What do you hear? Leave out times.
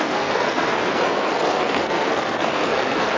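Steady rushing wind and road noise from riding a motorcycle at road speed, with wind on the microphone covering the engine.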